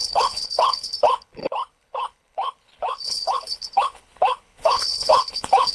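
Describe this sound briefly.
White-breasted waterhen calls.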